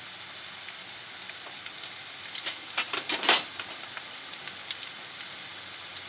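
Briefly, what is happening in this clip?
Potato strips frying in shallow oil in a frying pan, still pale at an early stage: a steady sizzle with small crackles throughout.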